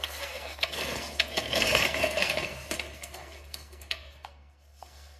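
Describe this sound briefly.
Hand tools and loose bolts clinking and rattling against metal, with scraping, as a mechanic moves out from under a car.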